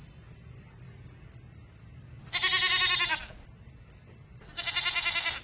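Two goat bleats, each just under a second long, with a trembling pitch. Behind them a thin, high chirp repeats about four times a second.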